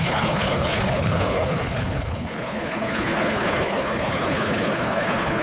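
Jet airliner engines running at high power, a loud, steady sound. About two and a half seconds in it dips briefly and carries on as a steadier jet engine sound with a hum in it.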